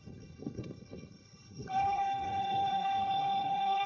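Crowd murmur, then about halfway through a horn is blown in one loud, long, steady note.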